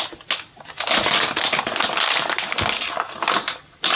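Crinkling and rustling of the plastic bag around a vacuum-sealed 3D-printer filament spool being handled. It starts about a second in and comes again in a short burst near the end.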